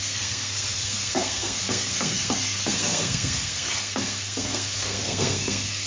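Wooden spatula stirring and scraping red amaranth stir-fry with grated coconut around an aluminium kadai, short strokes repeating two or three times a second from about a second in, over a steady sizzle as the last of the water cooks off.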